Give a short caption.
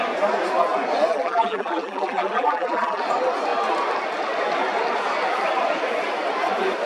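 Ballpark crowd chatter: many voices talking at once, at a steady level.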